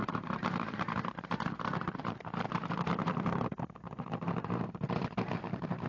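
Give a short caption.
Drag-racing car engines running loud at full throttle, in long stretches broken by short drops.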